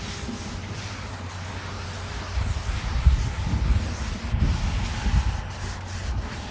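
A wad of oiled paper towels is rubbed back and forth over the steel top of a Char-Griller Flat Iron griddle, making a steady scrubbing rasp with brief breaks as the strokes change. The towels are spreading the first coat of oil to season the griddle.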